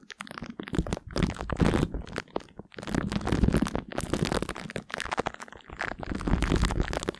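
Glue stick rubbed directly on a microphone: close, sticky crackling and small pops in irregular strokes with brief pauses between, the sharpest pop about one and a half seconds in.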